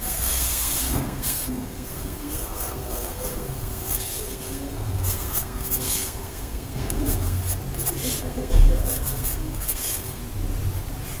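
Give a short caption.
Graphite pencil scratching on paper in short, irregular strokes as a drawing is sketched.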